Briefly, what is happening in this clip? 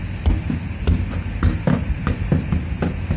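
Soccer ball being juggled on the knees.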